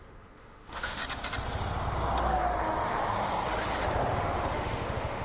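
Riding noise on a moving motorcycle: engine rumble and a rushing wind-and-road noise on the mic, which jumps up sharply about half a second in and stays loud.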